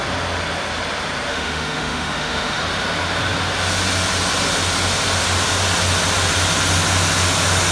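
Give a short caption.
GWR Class 150 Sprinter diesel multiple unit pulling away and running past.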